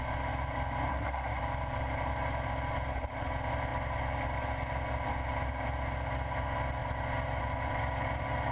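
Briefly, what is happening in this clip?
Ural sidecar motorcycle cruising at steady road speed: its air-cooled flat-twin engine running steadily under a heavy rumble of wind on the microphone.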